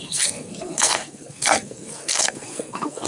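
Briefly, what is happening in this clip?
Hand milking of a cow.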